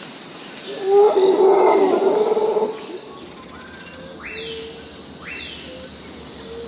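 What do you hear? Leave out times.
Several different birds calling and chirping in turn, over a steady background hiss.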